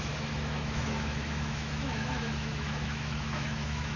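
Steady trickle of running pool water with a low, steady hum underneath.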